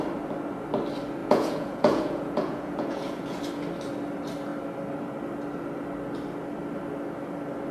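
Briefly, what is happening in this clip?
Stirring slime (PVA glue mixed with sodium tetraborate) in a small plastic bowl.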